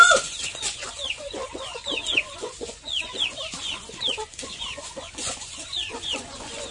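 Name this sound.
chickens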